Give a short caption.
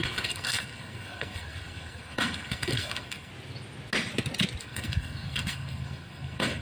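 Bolo knife chopping into the hard shell of a husked mature coconut to split it open for copra.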